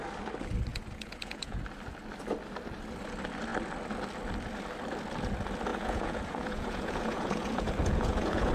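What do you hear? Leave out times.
Wind rushing and buffeting over the action-camera microphone, mixed with the rolling noise of a mountain bike on a wet dirt trail.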